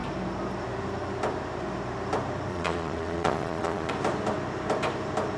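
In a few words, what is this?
metal knocking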